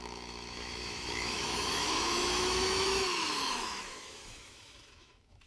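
Cordless drill with a 7/32-inch bit starting suddenly and drilling into a wooden block, its motor whine rising in pitch for about three seconds, then winding down and fading.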